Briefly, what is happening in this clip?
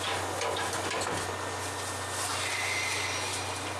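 Inside the cab of a stationary Kotoden electric train: a steady low hum from its onboard equipment under a broad running noise, with scattered clicks and knocks.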